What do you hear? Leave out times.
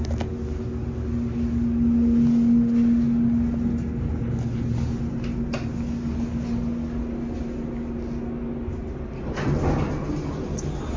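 1992 Schindler hydraulic elevator's pump motor humming with one steady low tone that swells and fades in loudness as the car travels up, over a low rumble.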